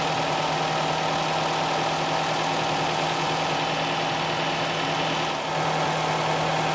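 Nissan QR25 2.5-litre four-cylinder engine idling steadily, with a brief dip about five and a half seconds in. It still runs well, though the owner diagnoses a leaking head gasket letting combustion gas into the coolant.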